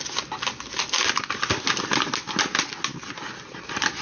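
A plastic soft-bait package being torn open and worked by hand: a quick run of sharp crinkles and crackles from the plastic, loudest about a second in.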